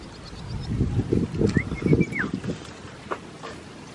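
Gusts of wind buffeting the microphone: a low rumbling rush for about a second and a half, starting about a second in.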